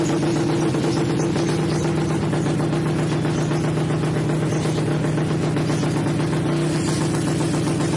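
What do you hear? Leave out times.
Race-tuned four-stroke underbone motorcycle engine with an aftermarket racing exhaust, idling steadily at an even pitch.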